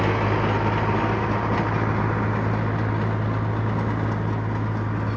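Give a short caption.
An engine running steadily at constant speed, with a strong low hum, slowly growing a little fainter.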